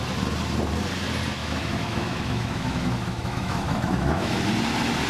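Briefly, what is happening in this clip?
Porsche 928 V8 engine running at low revs as the car is moved slowly.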